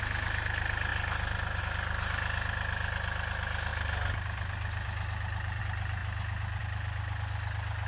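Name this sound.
excavator engine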